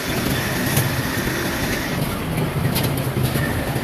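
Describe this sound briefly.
Steady traffic rumble.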